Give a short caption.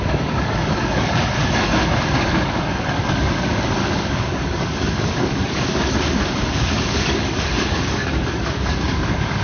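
Freight train of covered hopper wagons and open wagons rolling past close by: a steady, continuous noise of steel wheels running on the rails.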